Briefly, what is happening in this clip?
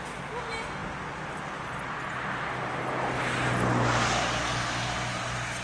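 Road traffic.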